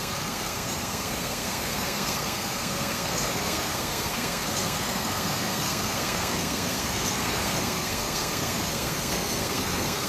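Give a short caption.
A steady, loud noise of glassworks machinery and open gas burner flames heating glass containers on a rotary machine.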